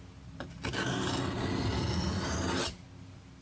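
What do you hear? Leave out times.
Steel knife blade being sharpened on a whetstone.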